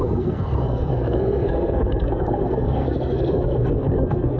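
Steady underwater rumble with faint gurgling and a few small clicks, picked up by a diver's camera on the seabed.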